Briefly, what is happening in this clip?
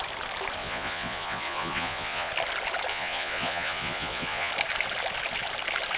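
Water pouring and splashing from a tiered stone garden fountain: a steady rush that grows gradually louder.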